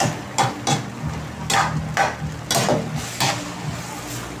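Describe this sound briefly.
A metal spatula scrapes and knocks against a metal wok in irregular strokes while stirring sautéed bottle gourd and shrimp.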